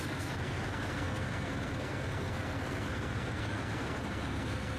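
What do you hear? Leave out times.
Diesel freight locomotives pass close by with engines running and a low rumble of wheels on the rails.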